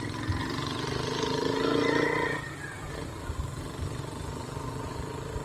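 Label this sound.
rooster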